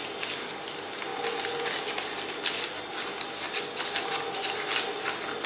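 Baking paper crinkling and rustling under fingers as the edges of a puff pastry sheet are folded over and pressed down, in quick irregular crackles.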